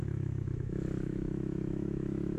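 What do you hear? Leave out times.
A 125cc dirt bike's engine running as it is ridden, the revs rising and falling with the throttle.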